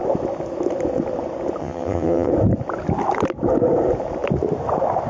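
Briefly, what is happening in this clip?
Muffled water sloshing and gurgling as heard by a camera held underwater, with a low steady hum and many scattered clicks and knocks.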